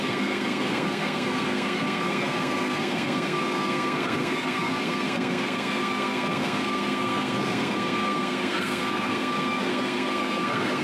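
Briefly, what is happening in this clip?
JR Kyushu 103 series (103-1500) electric train running at speed between stations, heard from inside motor car KuMoHa 103-1512: a steady rumble of wheels on rail with a constant high whine and a few faint clicks.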